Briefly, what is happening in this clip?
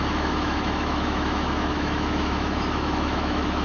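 Truck engine running to drive the HMF Z loading crane's hydraulics while the boom is folded in by remote control.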